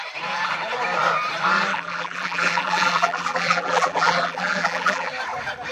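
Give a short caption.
A flock of domestic geese honking, many short calls overlapping without a break.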